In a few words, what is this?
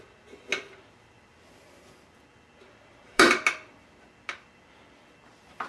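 tire iron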